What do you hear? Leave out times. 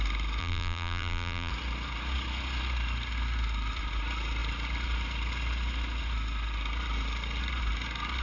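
Dirt bike engine running steadily at cruising speed, with wind rumble on the microphone.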